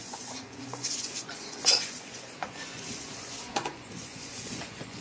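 Rubber grout float scraping across porcelain floor tiles as grout is spread and pressed into the joints, with a few sharp clicks as the float knocks against the tiles, the loudest about one and a half seconds in.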